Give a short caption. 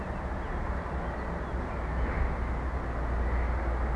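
Steady low rumbling noise from a cheap collar-mounted camera's microphone rubbing against the cat's fur as the cat moves.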